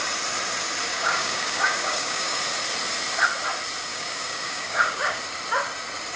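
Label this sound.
firework fountain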